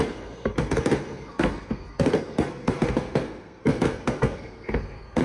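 Aerial fireworks bursting overhead in a steady stream of sharp bangs, coming in quick clusters of several at a time about once a second.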